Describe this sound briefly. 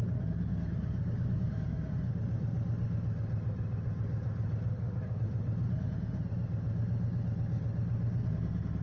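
Harley-Davidson Road Glide Limited's V-twin engine running steadily at low revs while the bike creeps along at walking pace.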